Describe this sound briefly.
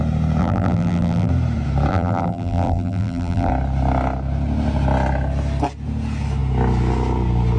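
Diesel engine of a loaded dump truck running under load, its pitch rising and falling as it revs while the truck pulls across a dirt site.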